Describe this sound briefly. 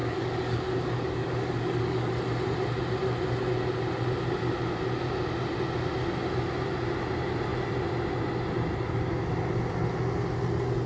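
Rice combine harvester's engine running steadily.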